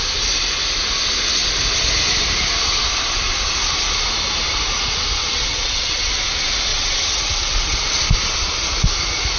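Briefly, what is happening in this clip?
Steam locomotive venting steam.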